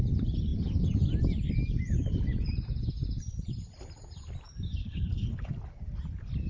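A chorus of many wetland songbirds chirping, trilling and whistling. Underneath runs a low rumble, heaviest for the first few seconds and easing after about four seconds.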